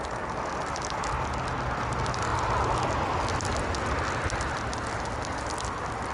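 Steady rush of traffic on a dual carriageway, swelling and easing as vehicles pass, with scattered sharp crackles from the cooking fire.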